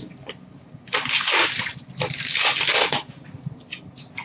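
Foil hockey card pack wrapper being torn open and crinkled in the hands: two short rustling bursts, then a few light ticks of cards being handled.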